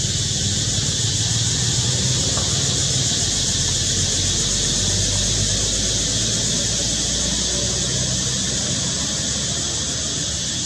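Steady, shrill high-pitched drone of cicadas in the forest trees, with a low steady rumble underneath.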